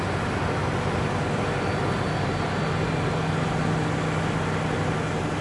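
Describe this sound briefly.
Automatic corrugated partition assembly machine running: a steady mechanical hum with a noisy wash over it, without clear strokes or pauses.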